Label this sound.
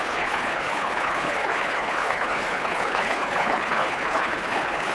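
applause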